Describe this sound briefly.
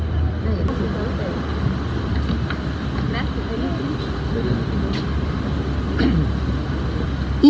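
Background of a meeting room: a steady low rumble with faint, indistinct murmured voices and a few small knocks.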